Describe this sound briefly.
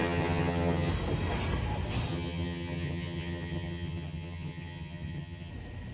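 Freight train of covered hopper cars rolling through a grade crossing: a loud rumble of wheels on rail with a few sharp clicks.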